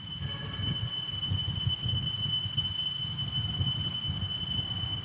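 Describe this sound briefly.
Altar bell ringing at the elevation of the chalice after the consecration.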